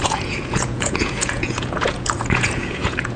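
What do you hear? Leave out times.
Close-miked eating of cheese-sauce-covered fried chicken: wet chewing, smacking and crunching of the fried skin as it is bitten.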